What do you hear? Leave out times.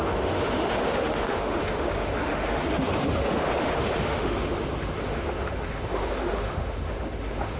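Sea water washing and lapping against a seawall embankment, with a few small clicks.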